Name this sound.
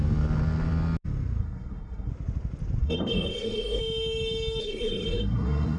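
motorcycle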